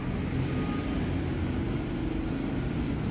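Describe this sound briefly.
Steady low rumbling noise with a faint hum, without distinct events.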